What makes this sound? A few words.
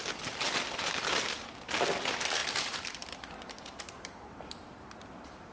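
plastic bag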